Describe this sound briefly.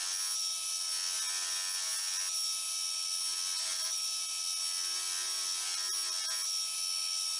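Buffing wheel spinning on a drill-press spindle with a steady motor whine, while a knife handle scale is pressed against it in passes to polish out sanding scratches with buffing compound.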